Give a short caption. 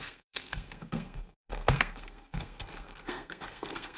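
Foil trading-card pack wrappers crinkling and tearing as packs are handled and ripped open, with light thunks of packs and cards being set down; the sound comes in irregular bursts with brief silent gaps.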